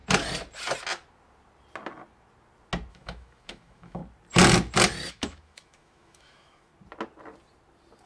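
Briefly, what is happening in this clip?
Cordless impact driver run in about five short bursts, backing out the 13 mm bolts that hold a spare-tire carrier. Lighter clicks and knocks come between the bursts.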